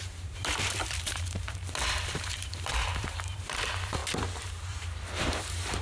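Dry alder wood cracking and snapping: about five sharp cracks over a few seconds, with rustling of twigs in between.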